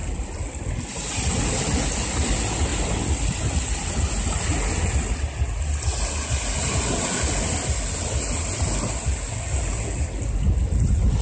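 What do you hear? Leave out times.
Small waves washing in and draining back on a sandy shore, with wind buffeting the microphone in a steady low rumble.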